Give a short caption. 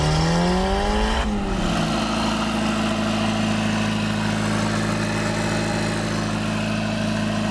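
Turbocharged 1.6-litre Mazda Miata four-cylinder engine pulling in gear.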